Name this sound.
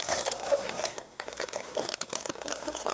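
wrapping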